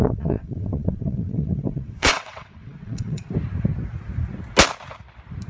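Two gunshots about two and a half seconds apart, each a sharp crack with a short echo, over a low rumbling background.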